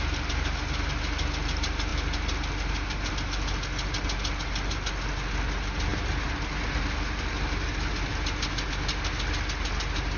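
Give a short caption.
Water hyacinth harvester's engine running steadily under a continuous rapid mechanical clatter, with a steady hum throughout.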